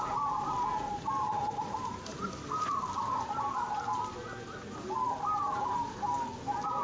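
Many caged zebra doves (perkutut) cooing together, their quick, stuttering coo phrases overlapping one after another.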